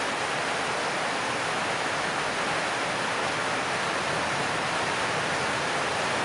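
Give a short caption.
Heavy rain falling on a corrugated metal roof: a steady, even hiss that does not change.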